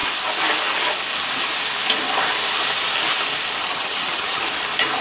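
Sauce-coated onion, capsicum and garlic sizzling steadily in oil in a steel pan over high heat while a steel ladle stirs them. Two sharp clicks of the ladle against the pan, one just after the start and one near the end.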